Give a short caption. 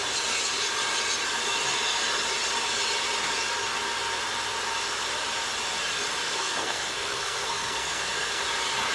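BR Standard Class 4 4-6-0 steam locomotive 75078 moving off slowly with its coaches, steam hissing steadily from around its cylinders and from under the carriages, with small swells in the hiss.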